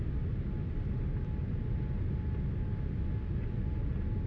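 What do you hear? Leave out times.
Steady cabin noise inside a Boeing 787 airliner: an even, deep rumble of engines and airflow, with a faint steady whine above it.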